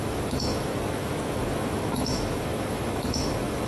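Three faint computer mouse clicks, spaced a second or more apart, made while adjusting a setting in desktop software.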